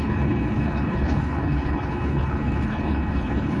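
Airbus A320 cabin noise in flight, heard from a window seat over the wing: the engine's steady drone, a deep rumble with several steady whining tones above it.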